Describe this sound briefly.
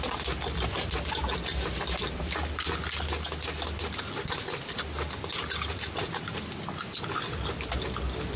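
Soft close-up chewing of lobster meat with irregular small clicks and crackles as a cooked lobster claw shell is handled and pried apart by hand to free the meat stuck inside.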